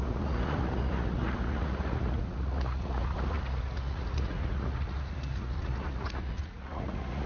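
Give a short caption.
Airflow buffeting a paraglider pilot's camera microphone in flight: a loud, low rumble that swells and eases in gusts.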